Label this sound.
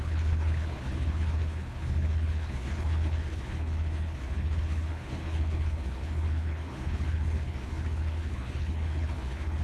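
boat engine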